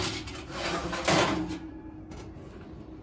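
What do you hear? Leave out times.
Metal oven rack and foil-lined baking tray sliding and scraping as they are pushed into the oven, with a couple of sharp clanks.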